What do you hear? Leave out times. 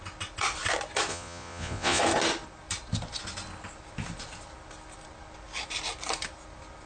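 Short rustles and light taps of card pieces and a clear acrylic stamping block being handled on a craft work mat.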